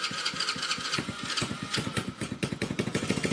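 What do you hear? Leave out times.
Electric starter cranking a 110cc Chinese ATV's single-cylinder four-stroke engine, with a steady starter whine under regular compression pulses.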